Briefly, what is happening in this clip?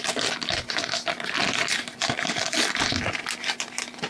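Small clear zip-lock plastic bag crinkling and crackling as it is pulled open and handled.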